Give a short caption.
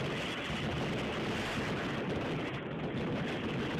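Stadium crowd noise, a loud steady roar that overloads the phone's microphone into a rushing, wind-like noise.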